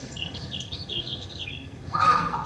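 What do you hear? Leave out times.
Birds in a garden chirping and twittering steadily in high, quick notes.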